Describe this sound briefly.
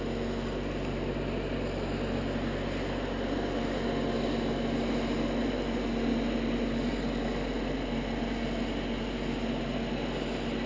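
Small boat motor running at a steady speed: a constant low hum with no change in pitch.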